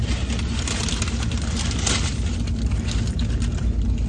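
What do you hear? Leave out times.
Paper sandwich wrappers rustling and crinkling in the hands of two people eating, with chewing and scattered small crunches, over a steady low hum.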